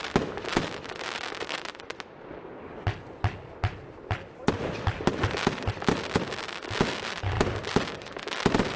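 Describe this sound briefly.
Evolution Snowstorm fireworks compound cake firing: a rapid string of loud shot launches and aerial bursts with crackling.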